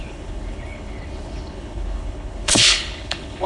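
A single shot from an FX Airguns Panthera 700 PCP air rifle in .22: one sharp crack about two and a half seconds in, with a short ring-out. A brief chirping sound follows near the end.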